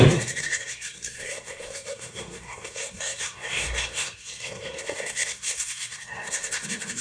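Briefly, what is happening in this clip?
Toothbrush scrubbing teeth: quick, continuous rubbing strokes of the bristles.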